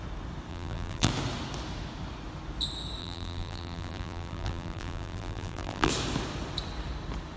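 Two loud smacks of boxing gloves landing punches, one about a second in and another about five seconds later, each echoing in a large gym hall. Brief sneaker squeaks on the court floor come between them.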